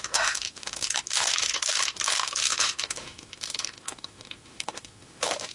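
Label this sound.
plastic wrapping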